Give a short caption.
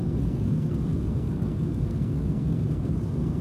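Boeing 737-900ER's twin CFM56-7B27E turbofans heard from inside the cabin over the wing during the takeoff roll.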